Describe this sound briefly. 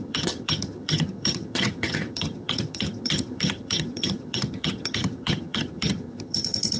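Kitchen scissors snipping kimchi in a ceramic ramekin.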